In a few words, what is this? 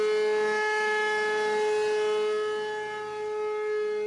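siren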